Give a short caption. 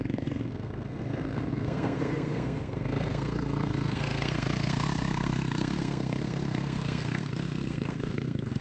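2001 Kawasaki KX250 single-cylinder two-stroke dirt bike engine running under way on a trail. The revs rise and fall with the throttle and dip briefly a few times, along with scattered clatter from the ride.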